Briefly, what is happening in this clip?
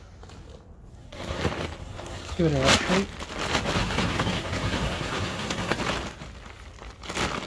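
Handfuls of dry compost mix, soil with dried leaves and tiny twigs, being scooped and packed into a plastic grow bag: rustling and crackling, with the plastic bag crinkling.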